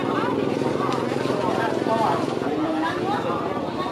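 People talking, with a steady low motor hum running underneath.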